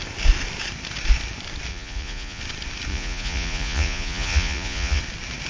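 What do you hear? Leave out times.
Wind buffeting the microphone of a rig-mounted camera on a sailing windsurf board: an irregular run of low rumbling thumps over a faint steady rush of water and air.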